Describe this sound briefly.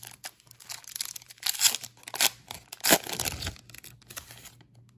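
Foil trading-card pack wrapper being torn open and crinkled by hand.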